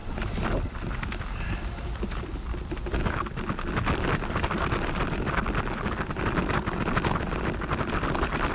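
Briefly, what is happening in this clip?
Wind buffeting the microphone with a constant low rumble, broken by a few sharp knocks.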